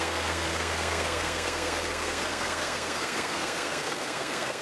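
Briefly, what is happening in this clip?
Waterfall pouring over rocks into a pool: a steady rush of water.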